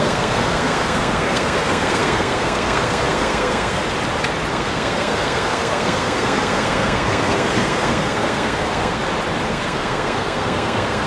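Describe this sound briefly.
Sea surf washing against a rocky shore, a steady rushing hiss.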